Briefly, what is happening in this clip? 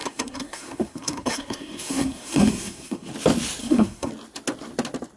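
Metal edge clips on a plywood shipping crate's lid being worked loose with a hand tool to take the lid off.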